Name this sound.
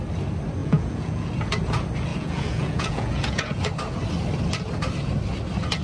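cooking utensils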